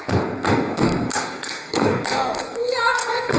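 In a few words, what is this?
stepping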